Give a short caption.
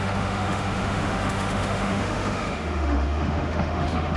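Heavy diesel engine of earthmoving machinery running under working load, its pitch dropping and recovering several times as the load changes, with rattling and clanking over it.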